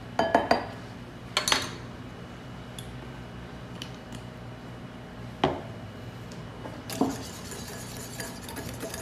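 A few sharp clinks and knocks as a metal measuring spoon and a small glass bottle are handled. From about seven seconds in, a wire whisk beats egg yolks in a glass bowl: a fast, steady clatter of wire on glass.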